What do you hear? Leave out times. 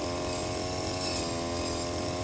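Engine-driven brush cutter running at high speed while cutting grass.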